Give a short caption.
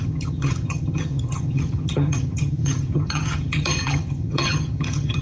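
Crisp fried tortilla chips being bitten and chewed close to the microphone.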